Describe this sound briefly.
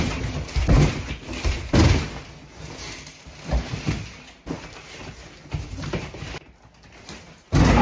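Plastic wrapping crinkling and a cardboard carton being handled, with irregular knocks and thumps as large bagged plush toys are pulled out and set down.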